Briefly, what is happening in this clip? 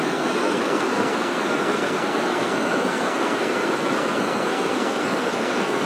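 Rushing water from a small stream cascading over a weir.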